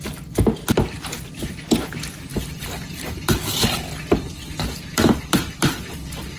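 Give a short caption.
Metal spoon stirring and folding chopped lobster meat, grated coconut and green onion in a bowl.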